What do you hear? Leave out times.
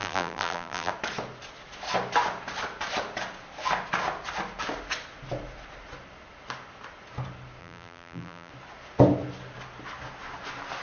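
A deck of tarot cards being shuffled by hand.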